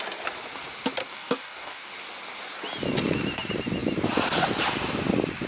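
Fishing rod and baitcasting reel being handled in a boat. A few soft clicks come first, then from about three seconds in a busier stretch of rustling and knocking with a brief thin whine and a sharp click.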